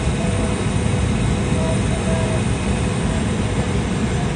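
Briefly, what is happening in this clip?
Steady cabin noise of a jet airliner in flight: engine and airflow noise heard from inside, a low, even rumble with faint steady whining tones above it.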